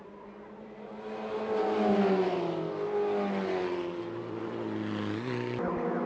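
Formula Ford racing cars passing at speed, their engine notes building about half a second in and falling and rising as they go by. Near the end the sound cuts abruptly to a steadier engine note from other racing cars.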